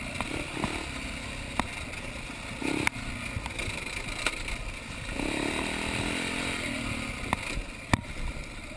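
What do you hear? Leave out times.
Husaberg dirt bike engine running under changing throttle, revving up and easing off repeatedly as it rides a rough dirt trail. Frequent sharp knocks and rattles come from the bike jolting over the ground.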